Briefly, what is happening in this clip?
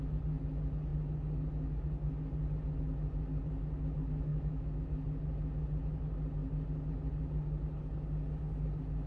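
A 1-ton truck's engine idling steadily, heard from inside the cab while stopped in traffic.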